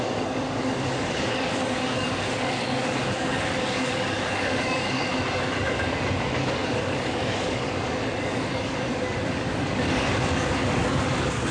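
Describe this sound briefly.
CSX freight diesel locomotive passing close with its multi-note horn sounding.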